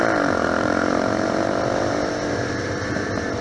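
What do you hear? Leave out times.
Dirt bike engine revving up.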